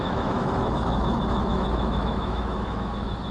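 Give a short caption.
A motor vehicle passing.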